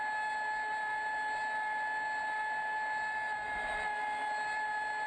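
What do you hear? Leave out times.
Traxxas Spartan RC speedboat's brushless electric motor running at a constant high speed, a steady high whine that holds one pitch, over the rush of water against the hull, heard from onboard the boat.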